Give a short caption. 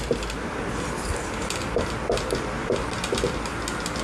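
Marker pen writing on a whiteboard: faint, irregular taps and short squeaks of the felt tip as letters and lines are drawn.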